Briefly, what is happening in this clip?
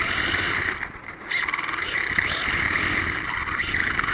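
Losi 1/24-scale RC car's brushless motor and drivetrain heard from an onboard camera: a high whine that rises and falls with the throttle over a steady rough noise from the road surface.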